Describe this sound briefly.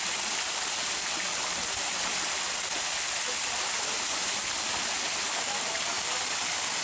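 Fountain water falling and splashing steadily in a loud, dense hiss.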